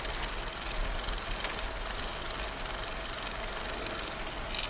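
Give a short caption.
Recumbent trikes rolling along a paved trail.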